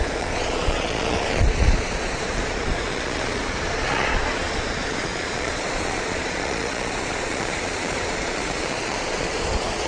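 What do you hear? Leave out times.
Steady rushing of a small waterfall pouring over rock into a pool.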